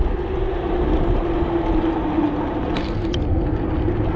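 Electric bike on the move: steady wind and road rumble with a constant hum, and a few faint ticks about two and a half seconds in.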